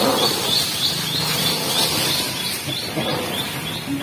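A bird calling in a steady series of short, high chirps, about three a second, over faint outdoor background noise.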